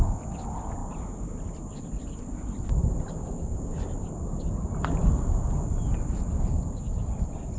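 Wind buffeting the microphone over open water, a fluctuating low rumble, with a steady thin high whine and a few light clicks.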